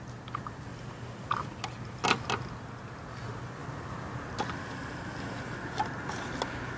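A few faint clicks and knocks of hands working in a car's engine bay, squeezing the coolant hoses and handling the filler funnel, over a faint steady hum.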